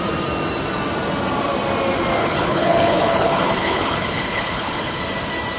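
ÖBB class 4746 Cityjet electric multiple unit (Siemens Desiro ML) running away along the track: an electric whine of several steady tones over rumbling wheel noise, fading through the second half.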